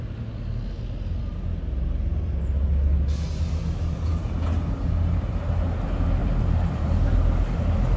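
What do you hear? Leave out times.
Heavy trucks' diesel engines rumbling as they pull away and drive past.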